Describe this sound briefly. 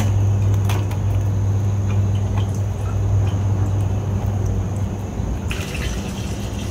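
Diesel fuel dripping.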